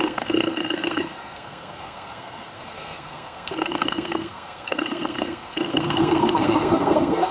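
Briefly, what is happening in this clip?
Scuba diver breathing underwater through a regulator.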